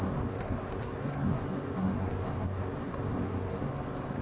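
Steady low engine and road rumble of a car driving along a tarmac road.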